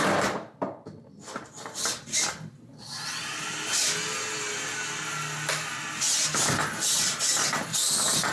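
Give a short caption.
Beetleweight combat robot with a spinning steel blade thrashing inside a test box: bursts of clattering knocks as it hits the walls and floor.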